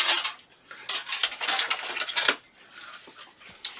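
Handling noises as dishes and utensils are picked up and moved: a short scrape at the start, then a run of quick rustling and clattering strokes for about a second and a half.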